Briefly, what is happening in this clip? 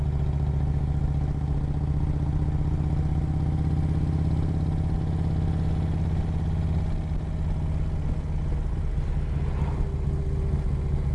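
Harley-Davidson Screaming Eagle 113 cubic-inch V-twin running on a Road Glide under way, heard from the rider's seat with a loud exhaust.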